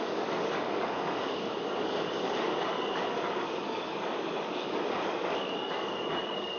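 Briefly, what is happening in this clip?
An R160 subway train pulling into an underground station, its wheels and motors running loud and steady on the rails.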